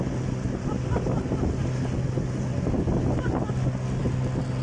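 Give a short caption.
Motor of a small wooden fishing boat running steadily under way, a constant low hum, with wind buffeting the microphone and water splashing along the hull.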